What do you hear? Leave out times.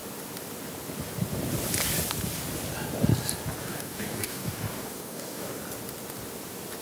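Soft rustles and a few dull knocks from a lapel microphone as a glass of water is picked up from below the lectern and lifted to drink, over quiet room tone.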